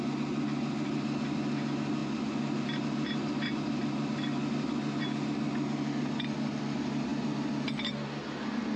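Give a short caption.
Heavy-duty rotator wrecker's diesel engine running steadily.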